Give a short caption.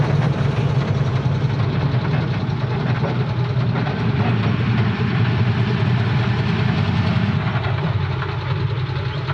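Heavy vehicle driving, heard from inside the cab: steady engine and road noise.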